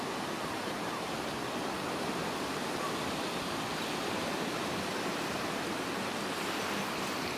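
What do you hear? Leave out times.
Small sea waves breaking in the shallows and washing up a sandy beach: a steady surf noise.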